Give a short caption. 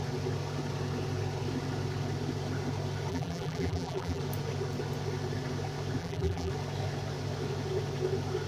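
A steady low hum with a faint hiss while mustard oil heats in an aluminium kadai on the stove.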